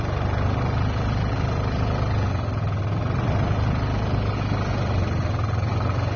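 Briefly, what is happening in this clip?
A vehicle's engine running steadily with a low, even hum while moving slowly.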